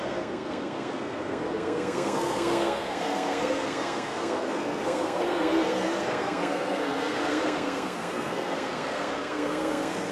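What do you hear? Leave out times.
Several dirt late model race cars racing on a dirt oval, their V8 engines running hard together, pitches wavering up and down as the cars throttle through the turns and pass.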